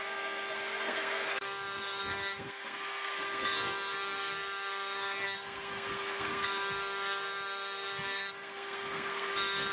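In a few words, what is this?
jointer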